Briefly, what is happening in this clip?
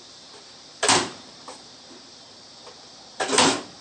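Hand-pressed plastic vegetable chopper with a quarter-inch dicing grid, its lid pushed down to force potatoes through the blades.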